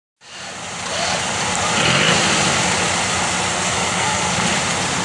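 After a brief dead-silent gap, a vehicle engine running steadily, with a short louder swell about one and a half seconds in.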